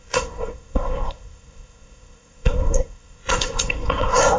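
A small screwdriver and screws clicking and scraping against an Advent Monza N1 laptop's plastic bottom case as the case screws are put back in. There are a few short bursts of handling noise, with the two sharpest clicks about a third of a second in and about three and a half seconds in.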